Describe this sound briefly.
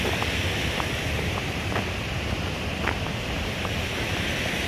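Steady rushing of a waterfall, with a few faint clicks scattered through it.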